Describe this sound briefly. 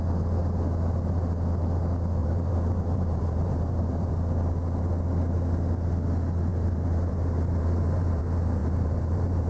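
Tour helicopter in flight, heard from inside the cabin: a loud, steady, low drone of rotor and engine with a thin, steady high whine above it.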